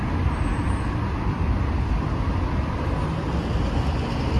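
Steady road traffic noise from cars running along the street, a constant low rumble with no distinct events.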